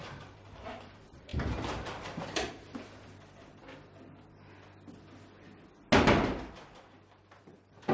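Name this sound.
wardrobe door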